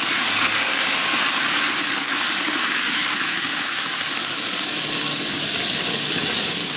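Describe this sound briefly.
N gauge model Keihan electric trains running on TOMIX superelevated track: a steady hiss of wheels rolling on the rails with a faint motor hum.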